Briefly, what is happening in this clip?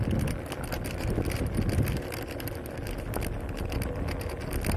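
Xiaomi M365 electric scooter riding over brick paving: a steady rumble and rattle from the wheels and deck, with wind on the microphone.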